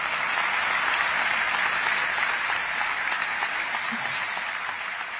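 A large audience applauding, swelling at first and then slowly dying down.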